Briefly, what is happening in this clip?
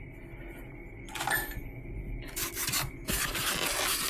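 Metal parts and packaging being handled during unboxing: rubbing and scraping.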